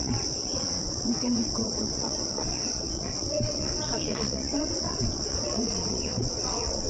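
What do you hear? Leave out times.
A steady, high-pitched insect chorus, with scattered low thumps.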